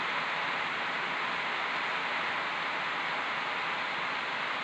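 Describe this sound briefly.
Heavy rain falling: a loud, steady hiss of downpour that holds even throughout.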